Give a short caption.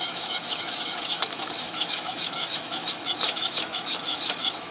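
Wire whisk stirring a thickening white cream sauce in a stainless steel saucepan: a fast, steady patter of small scrapes and clicks against the pan.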